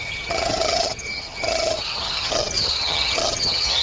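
Forest animal sounds: a short call repeated about five times, roughly once a second, under higher chirping that grows stronger in the second half, over a faint steady thin high tone.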